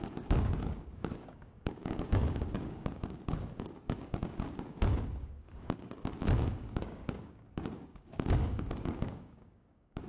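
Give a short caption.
Aerial fireworks display: shells bursting one after another in many sharp bangs.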